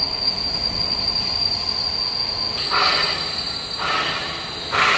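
BKT-60T helical-gear pipe welding turning roll running, with a steady high-pitched whine over a rumbling drive noise. From about three seconds in, louder bursts of hiss come roughly once a second.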